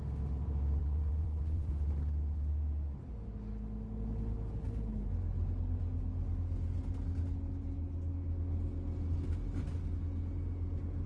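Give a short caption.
Scania-chassis Enviro 400 double-decker bus under way, heard from inside the passenger saloon: a steady low engine drone that steps in pitch and strength a few times, with a fainter whine that rises and falls.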